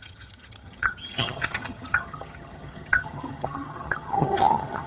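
Small plastic instant-noodle seasoning sachets being torn and squeezed out over a bowl: scattered crinkles, clicks and soft squishes, starting about a second in.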